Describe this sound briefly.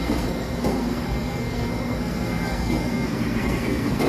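Steady low rumbling din of an indoor play area.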